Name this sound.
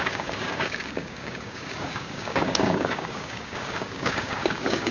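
fork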